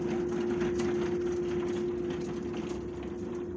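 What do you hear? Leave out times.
A steady machine hum holding one pitch.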